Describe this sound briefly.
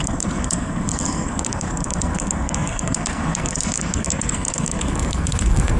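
Wood fire crackling in the open firebox of a metal wood-burning stove: irregular sharp pops and snaps over a soft hiss.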